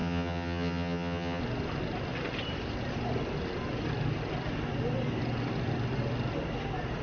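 A steady low mechanical hum, like a running engine, under a faint background haze.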